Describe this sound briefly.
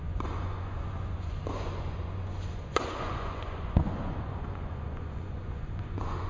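Tennis ball being bounced on the court and struck with a racket: a string of sharp hits and bounces, a few standing out louder, over a steady low hum.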